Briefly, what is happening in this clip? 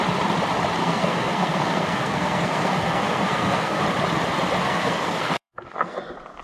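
A stream rushing steadily.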